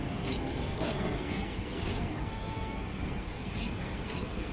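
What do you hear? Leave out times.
Large fabric scissors cutting through four layers of folded cloth.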